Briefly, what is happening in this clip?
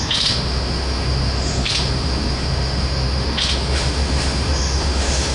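Insects droning steadily at a high pitch in forest.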